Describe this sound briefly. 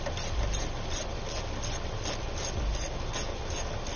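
Toyota Camry engine idling steadily while it warms to operating temperature after a coolant change.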